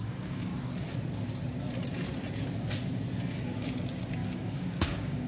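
Steady low machine hum of a supermarket's refrigerated freezer cases and store ventilation, with faint rustles and a sharp click about five seconds in.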